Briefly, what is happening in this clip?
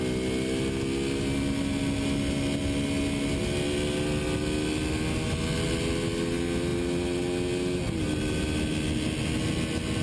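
KTM RC200's single-cylinder four-stroke engine pulling under acceleration, its pitch rising.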